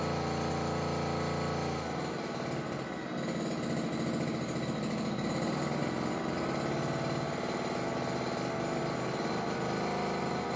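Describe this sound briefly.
Ryu brush cutter's small two-stroke engine running on its first test, steady and loud. Its speed changes several times.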